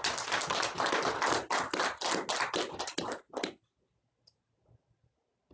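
A small audience applauding: dense clapping for about three and a half seconds that thins out into a few last claps and stops.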